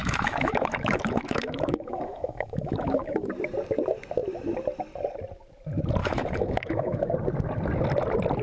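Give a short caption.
Scuba diver breathing through a demand regulator underwater.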